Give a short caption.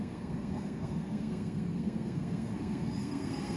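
VR Sm3 Pendolino electric train arriving and running past close by, its rumble and wheel noise growing steadily louder as it nears.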